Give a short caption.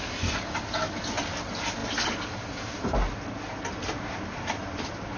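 Kitchen tap water running into a sink while an aluminium mess tin is washed with a sponge.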